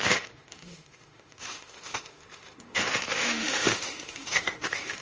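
Plastic packets of Christmas decorations crinkling as they are handled, in two spells: briefly at the start and again from about three seconds in.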